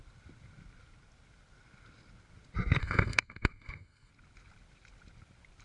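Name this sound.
fish splash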